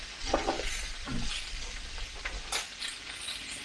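Food sizzling in a pan on a camp stove, with a few scrapes and clicks of utensils on plate and pan.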